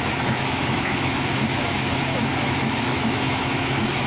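Hyundai crawler excavator's diesel engine running at a steady pitch, with no revving, as the hydraulic boom lowers the bucket.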